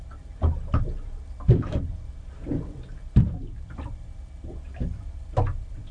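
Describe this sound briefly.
Small waves slapping irregularly against the hull of an anchored 21-foot pilothouse boat, heard from inside the cabin.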